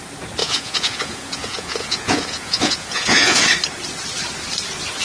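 Cat crunching dry kibble from a stainless steel bowl: quick, irregular small clicks of chewing and of kibble knocking in the metal bowl. A louder, noisy half-second burst comes a little before three and a half seconds in.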